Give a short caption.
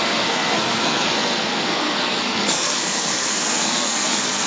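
Water spray jets of an aqueous parts washer running inside the wash chamber.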